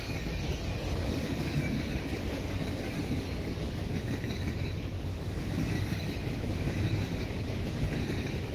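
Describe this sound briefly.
Freight cars of a passing CSX manifest train rolling by close at speed: a steady rumble of steel wheels on the rail, with wind on the microphone.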